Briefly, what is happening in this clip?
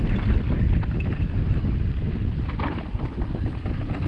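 Mountain bike ridden down a dirt enduro trail: constant wind buffeting on the camera microphone over tyre noise, with frequent short knocks and rattles from the bike over bumps.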